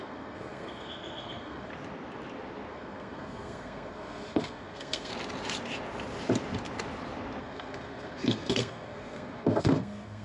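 A series of sharp knocks and clatters of hard objects being handled, sparse at first and louder near the end, over a steady background hiss.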